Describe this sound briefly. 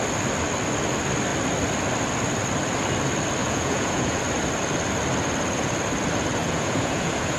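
Steady forest background noise: an even rushing hiss with a constant high-pitched whine on top.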